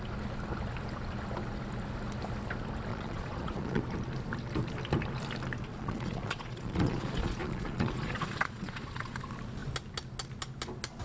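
Hot oil in a deep fryer sizzling steadily around battered pieces. About nine seconds in comes a quick run of about eight metallic taps, then two more, as a wire mesh skimmer lifts the pieces out and knocks against the fryer.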